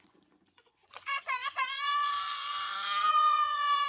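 Baby crying while having water poured over its head during a bath: a few short cries about a second in, then one long, loud wail that cuts off near the end.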